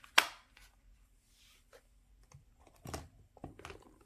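A small hard-shelled nail case snapping shut with one sharp click about half a second in. Softer clicks and taps follow near the end as small items are handled inside a leather handbag.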